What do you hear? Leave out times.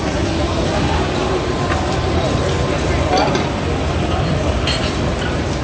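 Busy restaurant din: steady background chatter of diners and staff with clinks of dishes and serving utensils, and a few sharp clicks.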